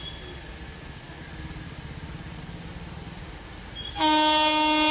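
Low rumble of an approaching train, then about four seconds in the electric locomotive's horn starts with a loud, steady blast.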